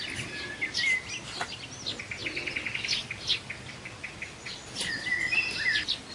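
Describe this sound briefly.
Small songbirds chirping and calling throughout.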